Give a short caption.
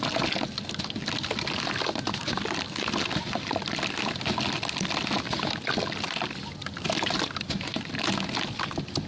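A soaked cylinder of red dirt squeezed and broken up by hands in a basin of muddy water.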